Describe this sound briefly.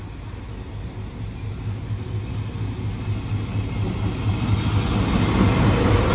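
Colas Rail Class 70 diesel locomotive.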